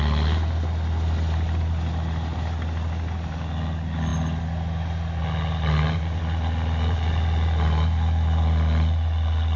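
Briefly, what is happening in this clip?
Small crawler bulldozer's diesel engine running steadily under load as the blade pushes soil, with a few short louder surges.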